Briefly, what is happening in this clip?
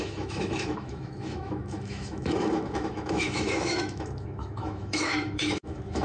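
A metal spoon scraping and clinking against steel cookware as cooked curry is dished out of a wok into a steel serving bowl. It comes in about six short clattering bursts, some with a brief metallic ring.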